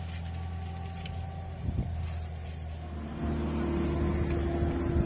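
An engine running steadily with a low hum, turning louder and higher-pitched about three and a half seconds in, with a couple of short knocks.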